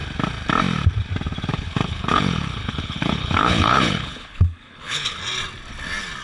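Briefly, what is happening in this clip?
Dirt bike engine being ridden hard, revving up and down over and over, with many sharp knocks and clatter from the bike as it bounces over rough ground.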